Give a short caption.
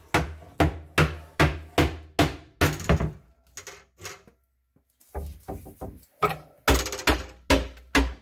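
Claw hammer striking wooden shelf strips inside a kitchen cabinet.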